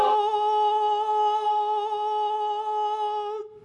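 A person humming one long steady note, with a slight waver, that cuts off shortly before the end.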